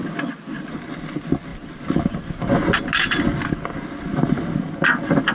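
Fishing gear being handled and set down on rock: irregular rustles and light knocks, with a sharp clatter a little past halfway and another near the end.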